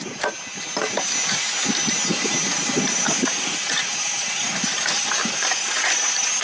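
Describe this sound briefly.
Axe chopping wood: about a dozen sharp, irregularly spaced blows.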